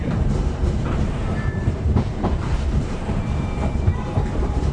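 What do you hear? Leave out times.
Suburban HÉV train running on rails, heard from inside the carriage: a steady rumble with frequent short clacks of the wheels over rail joints.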